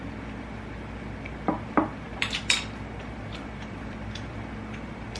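Brief clatter of tableware being handled: two knocks followed by a quick run of sharp clinks, about one and a half seconds in.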